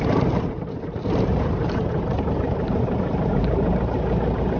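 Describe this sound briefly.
Light aircraft's piston engine being started.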